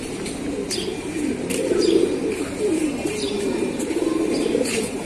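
Several domestic racing tippler pigeons cooing continuously in their lofts, their low warbling calls overlapping one another.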